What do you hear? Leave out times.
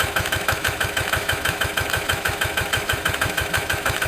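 Lister LT1 single-cylinder, air-cooled diesel engine running at a steady slow speed, an even, regular firing beat, while belt-driving a small pump.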